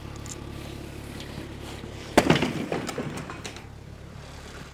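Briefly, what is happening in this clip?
Engine of a stand-on mini tracked skid steer running steadily.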